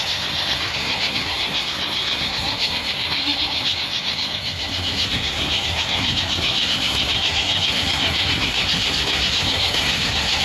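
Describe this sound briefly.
Märklin H0 model trains running on the layout tracks.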